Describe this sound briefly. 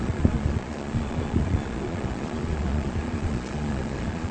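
Steady low rumbling background noise.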